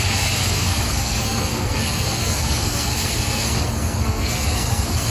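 Steady outdoor background noise: a hiss over a low rumble, with no distinct sounds standing out.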